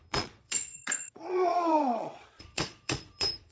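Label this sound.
hammer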